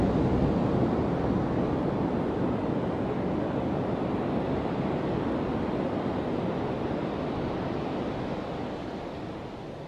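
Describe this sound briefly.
Ocean surf.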